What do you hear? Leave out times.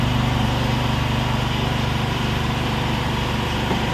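Steady low drone of a running engine, holding an even pitch and level.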